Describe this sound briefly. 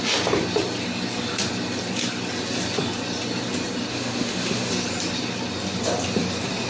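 Kittens playing on a tile floor: scattered light taps, scrapes and knocks of paws and a small wicker basket.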